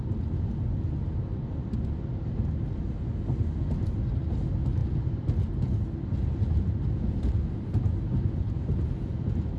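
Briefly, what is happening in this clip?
Steady low rumble of a moving vehicle, even in level throughout.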